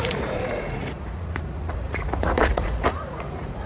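Cricket-ground ambience through the broadcast stump and field mics: a steady low hum with faint voices, and a few sharp knocks about two and a half seconds in, the loudest a cricket bat striking the ball as the next delivery is played.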